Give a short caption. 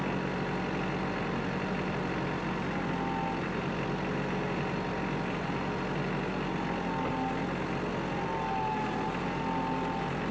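Kubota L3940 tractor's diesel engine running steadily, with a faint higher whine that wavers in pitch now and then.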